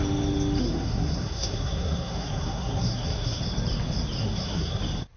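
Forest insects trilling steadily at a high pitch, with a pulsing chirp of about four a second joining about two and a half seconds in, over a low rumble. A short, steady low hum stops about a second in. The sound cuts off sharply near the end.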